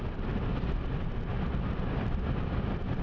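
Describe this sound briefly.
A car driving at speed: steady engine and tyre noise on the road.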